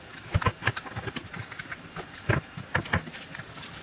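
Irregular clicks and taps of hard plastic parts being handled and fitted into the blower's plastic handle housing during reassembly, loudest near the start.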